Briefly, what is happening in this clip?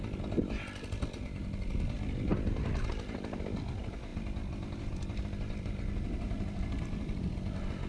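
Gasoline chainsaw running steadily, with a few short knocks along the way.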